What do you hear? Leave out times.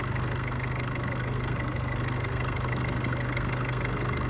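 Toyota Innova's 2.5-litre four-cylinder turbodiesel, fitted with an open air filter, idling steadily just after starting. It is heard first at the open engine bay.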